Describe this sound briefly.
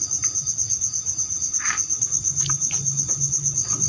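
A cricket chirping steadily: a rapid, even pulse of high-pitched notes over a faint low hum.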